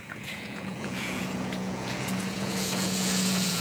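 A car approaching, its engine a steady low hum that grows gradually louder.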